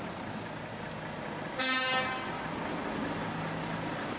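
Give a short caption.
Truck horns tooting over the steady running of truck engines.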